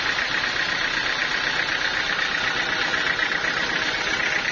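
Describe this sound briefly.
Band sawmill running, its blade sawing through a squared teak log with a steady mechanical whine.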